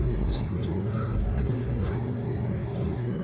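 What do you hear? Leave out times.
Steady high-pitched drone of a chorus of outdoor insects, with a steady low hum beneath it and a few short ticks scattered through.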